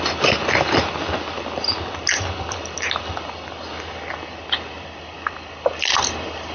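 Soft scattered mouth clicks and smacks from a German Shepherd puppy licking and mouthing at a kitten, with faint fur rustling; the loudest cluster comes about five and a half seconds in.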